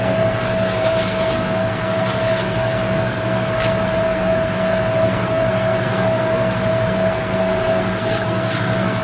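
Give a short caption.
A steady machine hum with one high, unchanging whine from kitchen equipment running, with a few faint taps and clicks as gloved hands work on a bamboo mat and steel tray.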